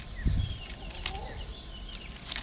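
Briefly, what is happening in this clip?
Bushveld ambience: wild birds calling in short, falling chirps over a steady high insect drone, with a few sharp clicks scattered through.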